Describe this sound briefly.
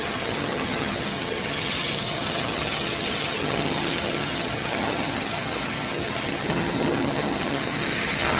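Prima Power Optimo five-axis laser cutter cutting a pressed sheet-metal panel: a steady loud hiss with a faint steady hum underneath.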